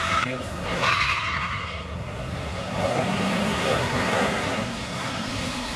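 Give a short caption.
Drag cars accelerating hard down the strip. First one car's engine pulls away.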